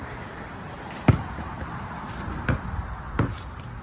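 A basketball bouncing on a hard court: four separate thuds, the first the loudest, at uneven spacing, about a second apart and then faster.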